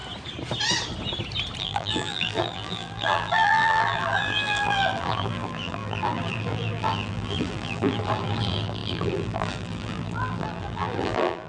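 Ducklings peeping: a quick run of short, high, falling peeps, with a louder, lower call about four seconds in and a sharp knock near the end.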